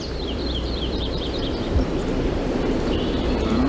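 Birds chirping in quick runs of short descending notes over a steady outdoor hiss. Near the end a cow starts to moo, a low call that rises and then holds; it is the loudest sound.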